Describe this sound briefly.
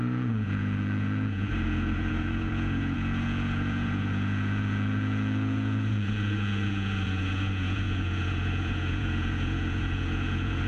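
KTM 950 SMR's V-twin engine running under way, its pitch rising and falling with the throttle.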